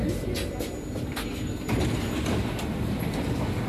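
Inside a BVG class H U-Bahn car as the train stops at a station: low running rumble with knocks and clunks, a loud one about two seconds in. The passenger doors slide open near the end.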